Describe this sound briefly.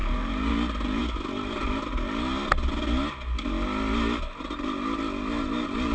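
Off-road dirt bike engine ridden on a rough trail, its revs rising and falling continually with the throttle.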